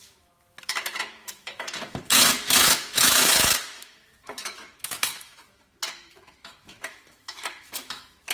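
Cordless impact driver hammering as it tightens a bolt into the table's steel leg frame, in two short bursts about two seconds in, lasting about a second and a half in all. Metal clicks and clatter of the spanner and parts being handled before and after.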